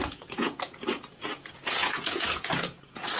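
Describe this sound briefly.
Close-up chewing of chewy, sugar-coated fizzy cola sour candy: small wet clicks.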